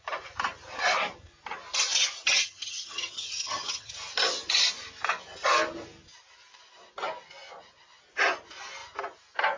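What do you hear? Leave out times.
Loose wooden planks being handled on a plank floor: irregular knocks and clatters as boards are picked up, stacked and set down.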